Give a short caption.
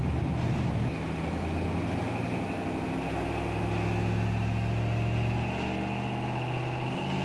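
2003 Chevrolet Silverado's 5.3L V8, with a Brian Tooley Racing Stage 4 truck cam, stock manifolds and a Flowmaster 40 series muffler, running on a chassis dyno for a baseline pull.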